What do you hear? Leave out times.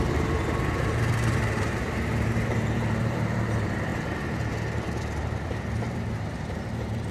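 Long-distance passenger train passing.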